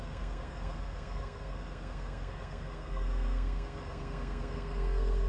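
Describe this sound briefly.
Excavator diesel engine running, heard from inside the cab.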